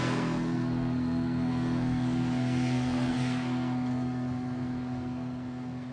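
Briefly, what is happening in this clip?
A bus engine running steadily with a low hum, with two short hissing swells.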